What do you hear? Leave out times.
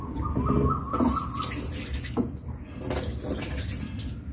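Water sloshing and splashing as hands rub and turn small river fish in a pan of water, rinsing off a rice-flour scrub, in irregular bursts.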